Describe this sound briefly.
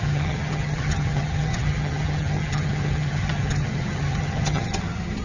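A few sharp clicks.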